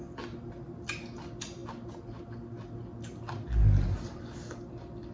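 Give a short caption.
Close-miked eating sounds of a person chewing seafood: scattered wet clicks and lip smacks.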